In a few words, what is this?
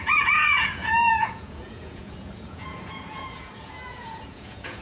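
rooster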